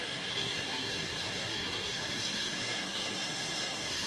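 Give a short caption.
F-16 fighter jets taxiing, their turbofan engines running at low power with a steady rushing noise and a high-pitched whine.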